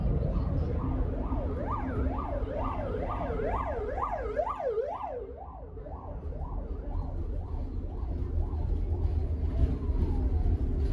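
An emergency vehicle's siren wailing up and down about twice a second, growing louder and then fading away, over the low rumble of a Tatra KT4D tram running.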